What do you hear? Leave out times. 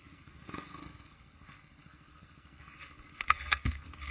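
ATV engine idling steadily.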